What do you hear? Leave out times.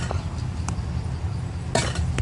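A blade chopping garlic on a thick round wooden chopping block.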